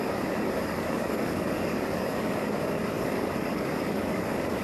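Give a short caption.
High-intensity gas torch burning at full blast against a composite block, a steady, even rush of flame.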